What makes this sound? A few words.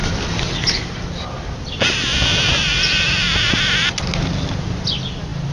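zoom motor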